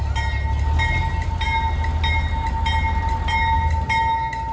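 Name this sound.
train bell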